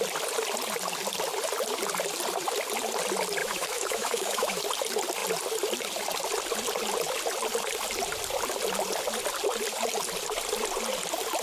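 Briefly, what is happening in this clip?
Steady, unbroken running-water noise, like a trickling stream.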